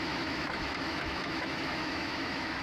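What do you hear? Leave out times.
Steady rush of in-flight noise inside a glider's cockpit during an aerotow.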